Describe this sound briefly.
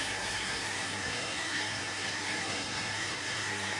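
Candy front-loading washing machine running through a wash.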